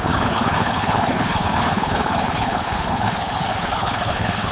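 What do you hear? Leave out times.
Kawasaki 14 hp single-cylinder engine of a 1996 John Deere LX176 lawn tractor running steadily at idle. It idles smoothly, without surging, despite years of sitting on old gas.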